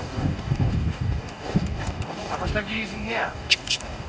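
Horse's hoofbeats thudding on a soft arena surface as it is ridden past, with faint voices in the background and two sharp clicks near the end.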